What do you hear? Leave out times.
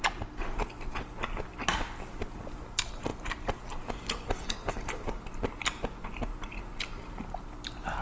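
Wooden spoon mixing rice with kimchi stew in a metal lunch box: scattered light scraping and clicks, with a couple of sharp knocks.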